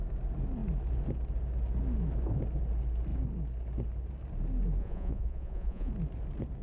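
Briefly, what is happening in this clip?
Heavy rain pelting a car's roof and windshield, heard from inside the cabin over a low rumble.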